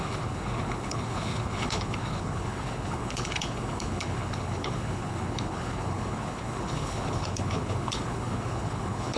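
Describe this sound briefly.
Scattered small clicks and scrapes from a screwdriver driving the ground screw and from handling a ring-terminal ground wire in an electric motor's terminal box, over a steady low hum.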